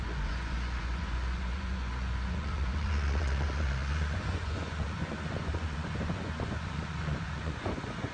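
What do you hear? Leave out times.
Road vehicle's engine running with a low drone, heard from inside the cab while driving on a wet road.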